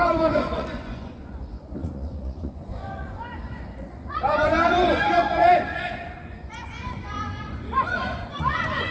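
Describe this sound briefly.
Voices calling out across an outdoor football pitch, on and off throughout.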